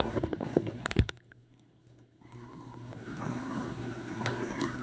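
A burst of clicks and knocks for about the first second, a short near-silent gap, then from about halfway a steady low running noise with faint steady tones: the Hyundai Tucson's 2.7-litre V6 idling just after start-up.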